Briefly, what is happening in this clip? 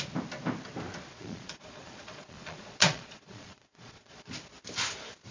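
Stiff electrical wire being handled and bent inside a metal breaker panel: rustling and scraping.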